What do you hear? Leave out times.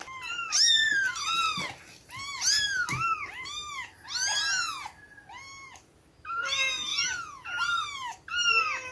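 Two-week-old kittens mewing over and over.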